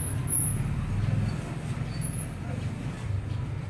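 A steady low rumble like a motor vehicle's engine running, with two short sharp sounds right at the start and about half a second in.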